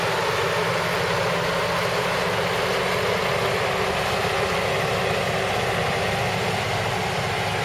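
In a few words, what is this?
diesel railcar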